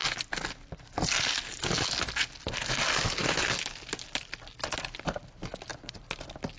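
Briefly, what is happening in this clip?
Plastic stretch wrap around a cardboard box being cut and pulled off by hand.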